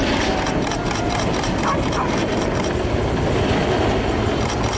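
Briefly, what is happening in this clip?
Bell UH-1 Huey helicopter flying low overhead, its turbine engine and two-blade main rotor running steadily.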